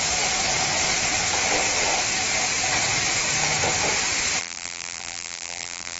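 Onion-tomato tadka sizzling steadily in ghee in a kadhai, fried to the stage where the ghee has separated, as crumbled paneer is tipped in and stirred with a spatula, with a few faint scrapes.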